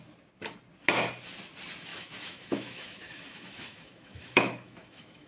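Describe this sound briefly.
Wooden rolling pin rolling out soft bun dough on a glass board: a steady rubbing, rolling noise broken by about five sharp knocks of the pin against the board.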